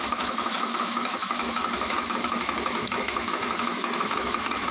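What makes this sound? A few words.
meat grinder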